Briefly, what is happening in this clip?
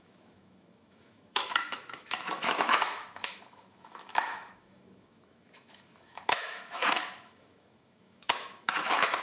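Replica pistol repeatedly drawn from and pushed back into a Kydex thigh holster with a spring-loaded retention hood.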